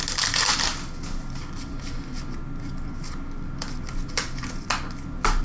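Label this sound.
card pack wrapper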